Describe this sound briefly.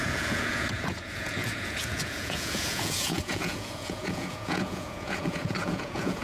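Sharp plastic clicks and snaps of a Toyota RAV4's lower dashboard trim panel being pried loose with a screwdriver and pulled free by hand, many times over the stretch.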